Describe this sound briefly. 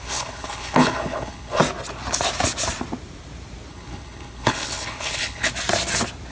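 Small cardboard retail box handled and turned in the hands: fingers tapping and rubbing against the carton in irregular clusters.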